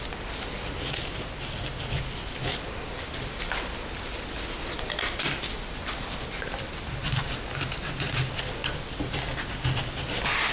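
Scattered soft clicks, snaps and leaf rustling as cut rose stems and foliage are handled and pushed into wet floral foam, with two sharper snaps about five and a half seconds in and a brief rustling swish near the end.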